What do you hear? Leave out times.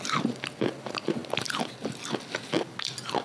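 Mouth eating sounds close to a microphone.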